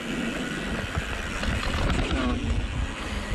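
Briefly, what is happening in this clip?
Riding noise from a mountain bike on a dirt trail: wind buffeting the rider-mounted microphone as a heavy rumble, with tyres on dirt and knocks and rattles from the bike over bumps.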